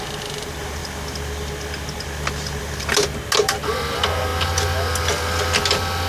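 Sharp VC381 VHS recorder's tape mechanism running with a low hum and giving two sharp clicks about two and a half seconds in, as playback comes up on screen. After that, several steady tones from the tape's soundtrack join it, with a few lighter clicks.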